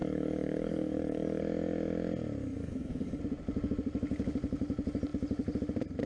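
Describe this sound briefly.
Suzuki dual-sport motorcycle engine running at low, steady revs while riding slowly over a grassy trail.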